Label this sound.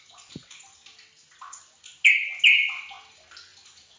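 bulbul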